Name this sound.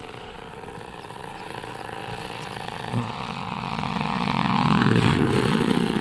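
model airplane engine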